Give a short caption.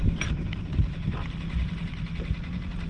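Boat's outboard motor running steadily at trolling speed as a low hum, with scattered knocks from handling gear in the boat.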